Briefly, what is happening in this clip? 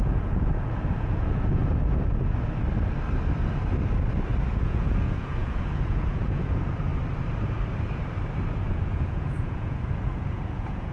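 Wind rumbling on the microphone with road and traffic noise from a moving vehicle, a steady low noise without pauses.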